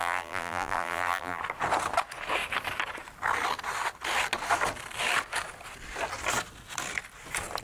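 Scissors cutting through black paper in a run of short snips, roughly one or two a second, with a few sharp clicks of the blades.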